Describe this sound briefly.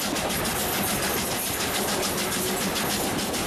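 Steam locomotive 621 hauling a train, heard from an open carriage window behind it: a steady din of the engine working, wheels on the rails and air rushing past the microphone.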